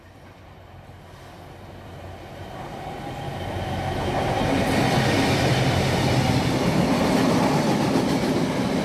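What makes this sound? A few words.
freight train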